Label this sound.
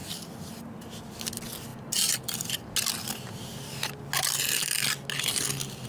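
trowel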